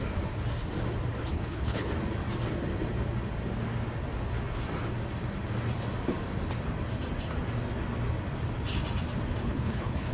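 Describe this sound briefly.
Freight train rolling past with a steady low rumble and a clickety-clack of wheels on the rails, with a few brief sharper sounds among it.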